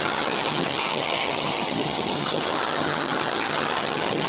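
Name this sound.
ocean waves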